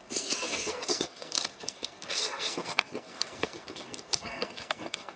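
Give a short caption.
Close-miked mukbang eating sounds: wet chewing, smacking and sucking on braised head meat, mixed with the meat being torn apart by gloved hands.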